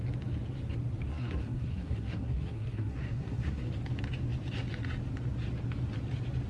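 Hands handling a pink strap connector and the black bag material it is tucked through: soft scratchy rustling and small clicks, coming and going, over a steady low hum.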